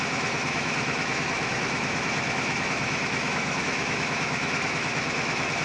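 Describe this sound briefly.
Underground roof-bolting rig running steadily with its boom pressed to the rock roof, working a bolt into the gallery ceiling.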